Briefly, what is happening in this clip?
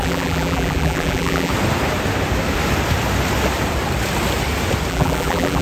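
Ocean surf breaking and washing up a sandy beach: a steady, even rushing.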